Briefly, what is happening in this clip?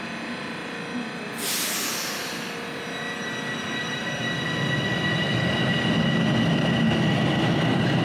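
Bombardier Toronto Rocket subway train departing the platform.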